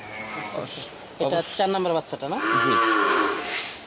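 Red zebu cattle mooing, with one long moo, the loudest sound, from a little past halfway.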